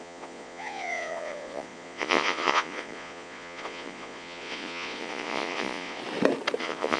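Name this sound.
cat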